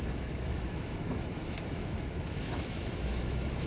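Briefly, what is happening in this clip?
Road noise inside a moving car's cabin on a wet road: a steady low rumble of engine and tyres with a hiss from the wet pavement, and a few faint clicks.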